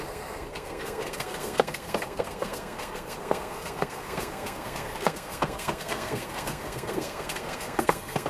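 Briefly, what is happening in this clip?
Narrow-gauge steam locomotive Spreewald rolling slowly along the track: a steady rolling rumble with irregular clicks and knocks from the wheels over rail joints.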